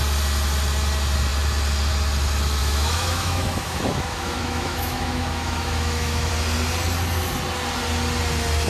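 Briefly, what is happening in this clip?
Caterpillar M322D wheeled excavator's Cat C6.6 diesel engine running steadily while the hydraulics work the boom and stick.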